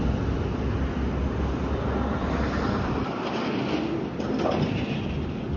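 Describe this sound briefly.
Container freight train wagons rolling over the rails in a steady rumble and rattle, with occasional sharp clicks of wheels over rail joints.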